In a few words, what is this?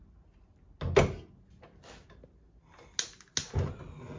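gas stove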